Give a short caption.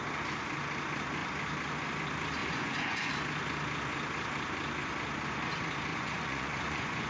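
JCB backhoe loader's diesel engine running steadily while the machine works broken road asphalt.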